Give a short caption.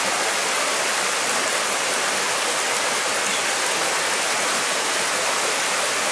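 Rocky stream flowing: a steady, even rush of water with no breaks.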